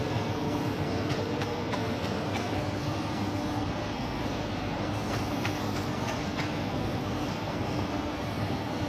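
Automatic partition assembly machine for corrugated cardboard dividers running: a loud, steady mechanical noise with a constant hum, and scattered light clicks and clacks from the mechanism.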